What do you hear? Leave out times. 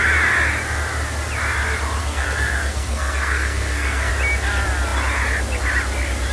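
Birds calling and singing over a low, steady rumble.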